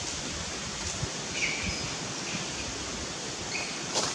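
Steady forest background hiss, with a few short high chirps and a single sharp click near the end.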